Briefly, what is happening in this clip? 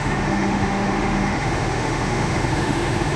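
Diesel engine of a Case 770 backhoe loader running steadily as it digs and loads soil. The engine note shifts a few times as the backhoe arm works, with a tractor engine idling alongside.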